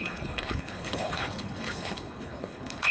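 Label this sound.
baseball bat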